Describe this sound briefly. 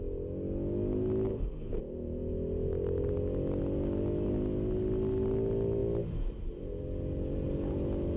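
2016 Ford Mustang GT's 5.0-litre V8, heard from inside the cabin, accelerating hard through the gears of its manual gearbox.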